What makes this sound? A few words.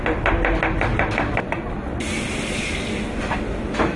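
knife chopping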